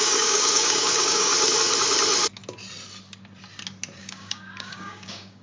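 Electric stand mixer running steadily with its beater churning thick chocolate batter, cutting off abruptly about two seconds in. Faint scraping and light clicks follow as the batter is scraped out of the bowl.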